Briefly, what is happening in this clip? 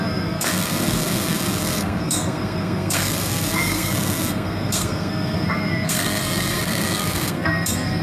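Fractional CO2 laser unit running during treatment.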